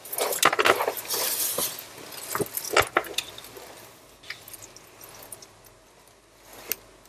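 Several sharp clicks and a short, high jingling rattle in the first three seconds, like small metal objects being handled, then near silence with one faint tick near the end.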